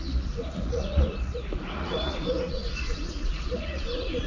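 Birds calling: a steady series of short, low calls repeating every half second or so, with scattered higher chirps above them.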